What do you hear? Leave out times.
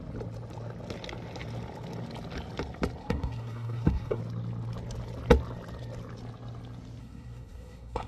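Sliced vegetables tipped from a plastic bowl into a metal pot of meat and stirred with a metal spoon: scattered sharp clinks and knocks of spoon and bowl against the pot.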